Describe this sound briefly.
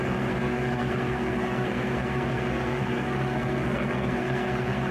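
Steady machine hum: a constant low buzz under an even hiss.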